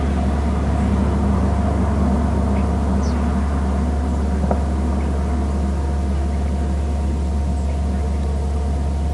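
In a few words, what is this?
drone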